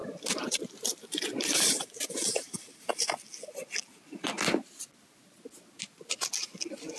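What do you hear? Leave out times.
Small plastic packet crinkling and ball-kit crystals trickling into a plastic mold, with irregular light clicks from handling the mold.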